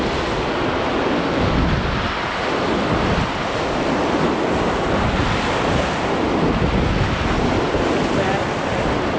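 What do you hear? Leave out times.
Whitewater rapids rushing and splashing around a kayak running down the river.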